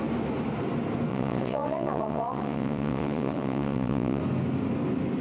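Restaurant din: many voices talking at once in a steady, loud babble, with one nearer voice standing out briefly at the start and again about one and a half seconds in.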